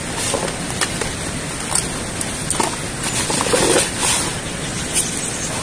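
Nylon backpack being handled and rummaged: rustling fabric with a few short scattered clicks and scrapes, over a steady hiss.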